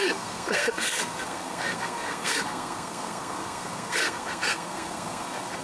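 A person breathing hard in short, ragged gasps: about six irregular breaths, a couple of them catching in the throat.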